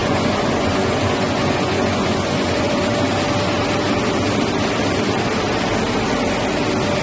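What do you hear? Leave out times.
Q698 roller-conveyor shot blasting machine running: its motor-driven blast turbines throw steel shot onto steel pipes, making a loud, steady noise with a steady hum over it.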